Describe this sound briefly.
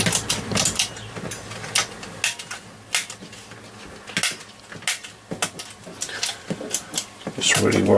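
Push-button switch bank of a Hacker Super Sovereign RP75 transistor radio being pressed in and out repeatedly, a run of sharp irregular clicks, working freshly sprayed DeoxIT D5 contact cleaner into the switch contacts.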